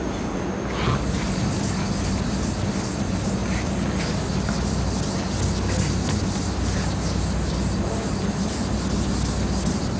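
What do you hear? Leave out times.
Board duster being rubbed back and forth across a chalkboard, erasing it.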